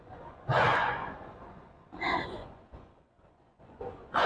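A woman breathing hard from exertion during weighted sumo squat reps, picked up close on a clip-on mic: three heavy breaths, spaced a second and a half to two seconds apart.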